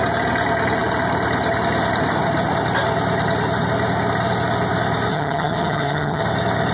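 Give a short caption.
Diesel engine of a small crawler loader running steadily.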